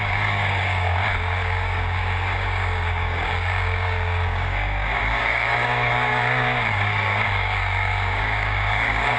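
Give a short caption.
Yamaha YZ250F's 250 cc single-cylinder four-stroke engine running while the bike is ridden on a dirt trail, its pitch rising and falling with throttle and gear changes.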